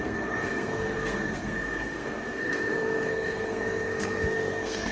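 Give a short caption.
Steady machine hum with a thin held whine over it, and a few brief clicks.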